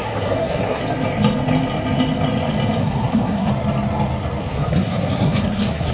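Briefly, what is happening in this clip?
Fiberglass bathtub draining: water gurgling steadily down the drain.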